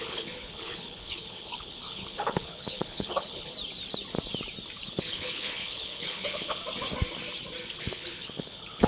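Chicks peeping in many short, high, falling chirps, with a hen clucking low in the middle stretch. Close clicks and smacks of chewing chicken meat are scattered through, with one sharp click near the end.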